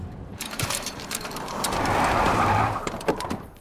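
A station wagon driving up over dirt and coming to a stop, its engine and tyre noise swelling to a peak about two seconds in and then fading, with a few light clicks near the end.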